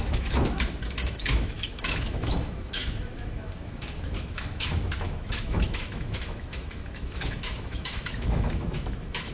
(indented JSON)
{
  "title": "Fatih/Istanbul, Turkey - Wood Carrier",
  "date": "2008-06-12 13:20:00",
  "description": "Man transporting wood on cart.Voices. Binaural recording, DPA mics.",
  "latitude": "41.02",
  "longitude": "28.97",
  "altitude": "20",
  "timezone": "Europe/Istanbul"
}